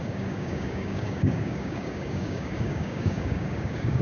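Steady low outdoor background rumble with no clear pitch, with one brief low thump about one and a half seconds in.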